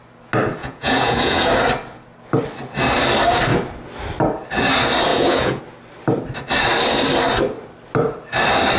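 Hand smoothing plane with a freshly sharpened iron cutting end grain across the end of a hardwood cutting board. There are five strokes about two seconds apart, each starting with a sharp click as the plane meets the wood and followed by about a second of hissing cut.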